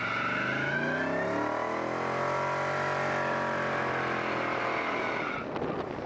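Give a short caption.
1959 GMC truck doing a burnout: rear tire squealing as it spins on the pavement while the engine revs.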